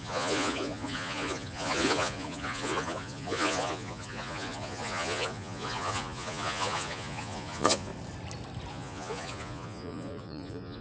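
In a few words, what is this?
boat splashing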